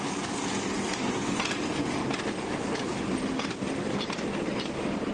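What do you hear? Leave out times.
TU2 narrow-gauge diesel locomotive's V12 engine running steadily as it hauls a train of coaches.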